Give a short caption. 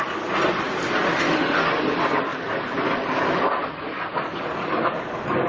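Jet aircraft flying overhead, its engine noise a loud, steady rush.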